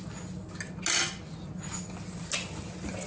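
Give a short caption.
Forks clinking and scraping on dinner plates.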